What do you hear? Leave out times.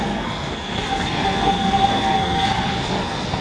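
Kassel tram passing close and taking a curve across a track junction.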